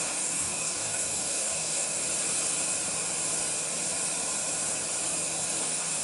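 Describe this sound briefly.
Steady, even hiss of outdoor background noise.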